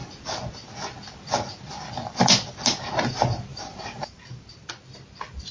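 Processed cheese rubbed back and forth on a fine metal grater over a plastic container: soft repeated scraping strokes, with a couple of sharper clicks about two and a half seconds in. The strokes grow fainter after about four seconds.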